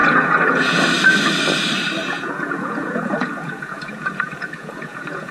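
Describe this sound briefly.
Scuba diver breathing through a regulator underwater: rumbling bursts of exhaled bubbles alternating with shorter, higher hissing inhalations, about four breaths in all.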